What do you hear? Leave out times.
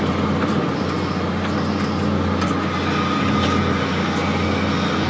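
Cat 568LL forest machine running steadily, heard from inside its cab, with the engine and hydraulics rising in several stretches as the grapple lifts and swings logs. There are a few sharp knocks.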